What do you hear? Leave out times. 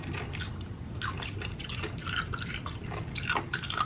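Close-miked wet mouth sounds of a flavored mini candy cane being sucked and eaten: many small lip smacks, tongue clicks and slurps.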